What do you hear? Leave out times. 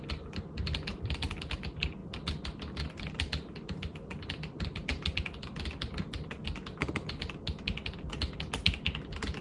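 Mechanical keyboard with KTT Red Wine linear switches lubed with Krytox 205G0, a gasket-mounted polycarbonate plate and a black acrylic case, being typed on in a fast, continuous patter of keystrokes.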